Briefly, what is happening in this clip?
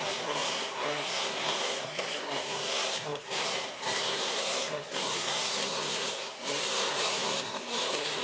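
Lincoln Mark VIII LSC's 4.6-litre V8 held at high revs in a burnout, its rear tire spinning and squealing on the pavement.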